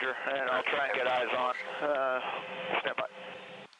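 Radio voice traffic that cannot be made out: one or more voices over an aircraft radio, narrow and tinny, stopping a little before the end.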